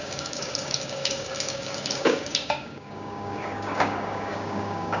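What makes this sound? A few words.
water tap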